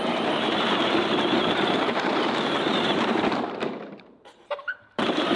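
Hard plastic wheels of children's pedal tractors rolling over gravel and loose straw, a steady rolling noise. It dies away about four seconds in and comes back abruptly near the end.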